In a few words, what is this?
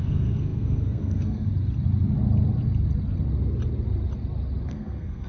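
aircraft engine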